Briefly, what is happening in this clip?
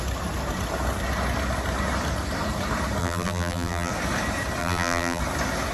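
Case 110 HP steam traction engine running, a loud steady low rumble with no clear exhaust beat.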